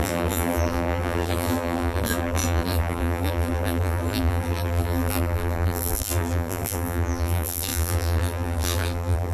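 Close-up chewing and wet mouth sounds of eating Dungeness crab, with scattered sharp clicks and cracks of crab shell being pulled apart by hand, the loudest crack about six seconds in. A steady low rumble lies underneath.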